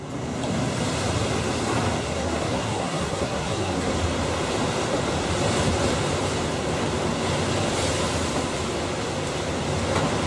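Strong storm wind blowing steadily, with a deep rumble of wind buffeting the microphone.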